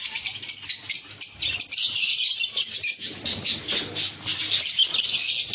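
A flock of budgerigars chirping and chattering without a break, many quick overlapping chirps.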